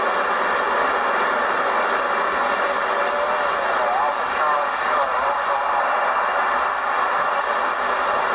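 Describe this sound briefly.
A Kenwood TR-7950 2-metre FM transceiver tuned to AO-85's 145.980 MHz satellite downlink gives a steady rush of FM receiver noise from its speaker. Faint, wavering voices relayed through the satellite's FM repeater break through the noise now and then.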